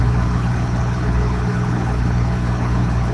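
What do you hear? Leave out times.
GE front-loading washing machine spinning its drum in the spin cycle with a light load of three towels, running balanced: a steady motor hum that holds an even pitch.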